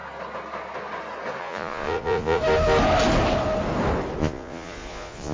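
A vehicle horn honks in quick short blasts, then holds one long loud blast over a rushing roar. Two sharp thuds follow near the end: a staged road accident, a vehicle striking a pedestrian.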